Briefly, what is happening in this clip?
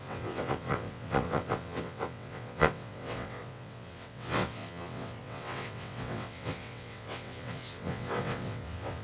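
Hands rubbing and clicking plastic parts in a tight spot as the low-beam bulb area is closed up and the white plastic dust cover is twisted onto the back of the headlight housing.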